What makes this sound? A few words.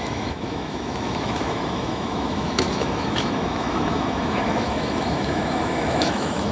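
ladle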